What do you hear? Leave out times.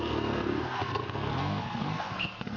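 Trials motorcycle engine.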